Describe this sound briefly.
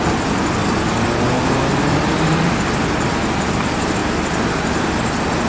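Road traffic with vehicle engines running.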